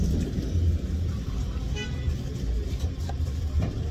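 Steady low rumble of a road vehicle, with a short car horn toot about two seconds in.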